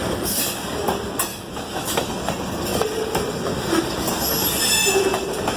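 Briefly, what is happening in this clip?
Freight cars rolling past at close range: steel wheels clacking and knocking over the rail.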